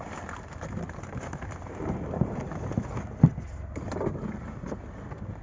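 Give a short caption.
Large lotus leaves and stalks rustling and crackling as someone pushes through a dense lotus pond gathering seed pods.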